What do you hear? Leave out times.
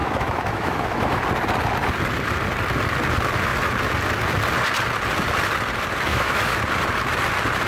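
Wind rushing over the microphone and road noise from a moving car, heard through the open window.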